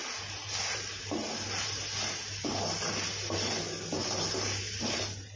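Wooden spatula stirring chopped onions and spice powders in a kadhai, in repeated short scraping strokes about once a second, over a low steady hum.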